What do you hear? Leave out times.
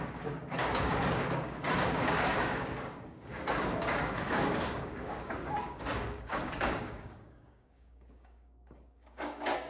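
Sectional steel garage door, its springs removed so it hangs as dead weight, being lowered by hand.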